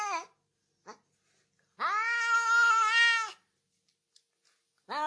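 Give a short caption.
A cat meowing in long, drawn-out yowls.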